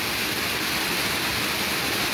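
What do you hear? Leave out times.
River water rushing steadily through a small rapid.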